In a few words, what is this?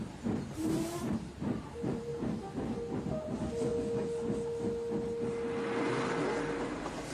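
steam locomotive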